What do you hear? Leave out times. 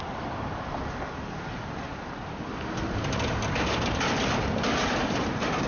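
Road traffic at a street railroad crossing: steady vehicle noise.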